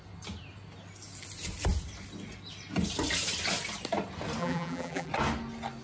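Chef's knife cutting through a block of luncheon meat on a wooden chopping board, the blade knocking sharply on the board three times.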